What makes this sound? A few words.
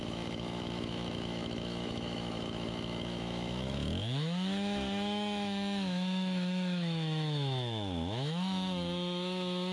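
chainsaw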